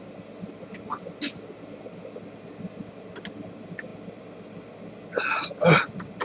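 A man clearing his throat with two short rough coughs about five and a half seconds in, his throat burning from swallowing apple cider vinegar. Faint sniffs and breaths come before them.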